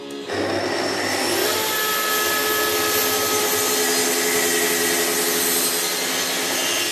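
A plunge-cut track saw running on its guide rail, cutting across the top of a laminated wooden blank. It starts about half a second in with a rising whine that settles into a steady loud run through the wood, then winds down at the very end.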